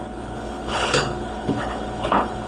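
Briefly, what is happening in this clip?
Spoon and knife working a thick cream cheese filling onto a tortilla on a ceramic plate.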